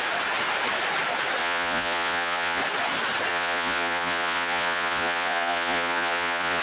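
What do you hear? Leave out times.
Heavy rain falling steadily on grass and a flooded field, a dense, even hiss.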